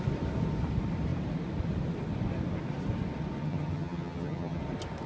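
Steady city street background: a low rumble of traffic with a faint, steady high hum running through it.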